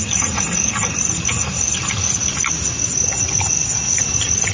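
Crickets chirping faintly in a fast, even pulse over a steady high insect tone, with a few light clicks of a plastic fork on a steel plate.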